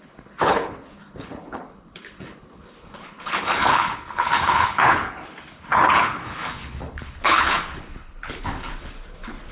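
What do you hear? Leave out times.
Wooden boards being handled and laid on a concrete floor.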